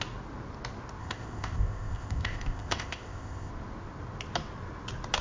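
Computer keyboard being typed on: irregular key clicks with short pauses between bursts.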